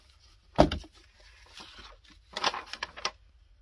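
A plastic glue bottle set down on the table with one sharp knock about a second in, then paper rustling as it is folded and pressed flat, around three seconds in.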